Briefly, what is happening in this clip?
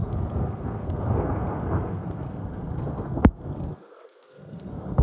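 Thunder rumbling low and continuous.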